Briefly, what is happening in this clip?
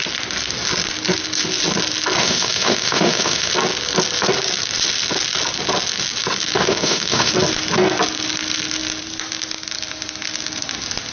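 Minced pork and garlic sizzling in a miniature metal wok, a steady hiss broken by frequent small clicks and scrapes of utensils against the pan.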